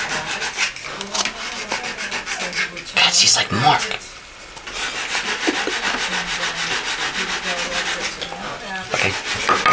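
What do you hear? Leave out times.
Wooden chair parts and a small hand tool being handled on a wooden workbench while epoxy is spread into the joints. A few sharp knocks and clacks.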